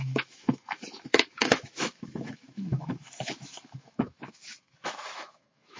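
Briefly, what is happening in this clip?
White cardboard trading-card boxes being handled and a box lid lifted off and set back: scraping, rustling and a string of short knocks.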